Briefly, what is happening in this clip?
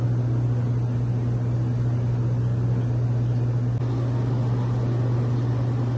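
Steady low machine hum with an even hiss over it, unchanging.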